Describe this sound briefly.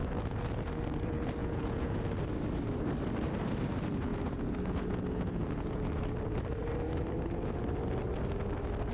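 Wind buffeting the microphone over a motorcycle engine running at speed, its pitch drifting up and down with the throttle.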